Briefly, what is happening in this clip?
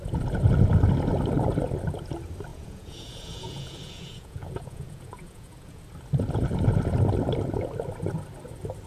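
Scuba diver breathing through a regulator underwater: a short hissing inhale through the demand valve.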